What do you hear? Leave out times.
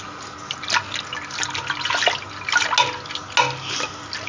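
Milk sloshing and splashing in a stainless steel pot as a silicone whisk stirs condensed milk into it, with a few light knocks against the pot.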